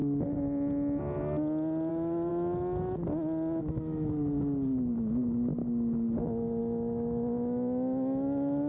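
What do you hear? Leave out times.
Kawasaki Ninja ZX6R inline-four through an Akrapovic carbon exhaust, heard from right beside the muffler while riding. The engine note climbs with the revs and drops sharply at each gear change, several times over.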